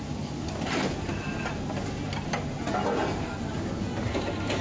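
Busy restaurant ambience: a steady low hum with scattered sharp clinks and knocks, like metal serving tongs and utensils on steel buffet trays, and a brief murmur of voices about three seconds in.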